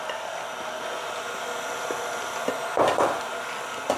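KitchenAid Artisan stand mixer running steadily at low speed, its beater turning through cake batter as the last dry ingredients are mixed in. A couple of short knocks sound about three seconds in.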